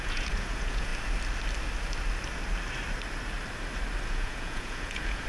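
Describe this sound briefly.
Wind rumble on a bicycle-mounted action camera riding through rain, with a steady hiss of tyres on the wet road and scattered ticks of raindrops hitting the camera.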